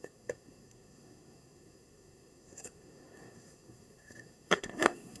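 Small handling noises from a man's hands working a silicone wristband and a small plastic lens part: a few faint ticks, then a short run of sharper clicks and knocks near the end as the parts are handled and moved against the table.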